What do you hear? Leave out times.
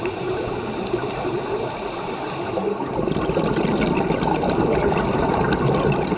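Water flowing and gurgling in a steady, uneven rush.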